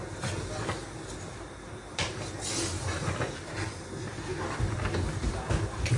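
Wooden spoon stirring thick starch-thickened soup in a steel pot, scraping against the pot, with a few sharp knocks on the pot; the loudest come about two and a half seconds in and again near the end.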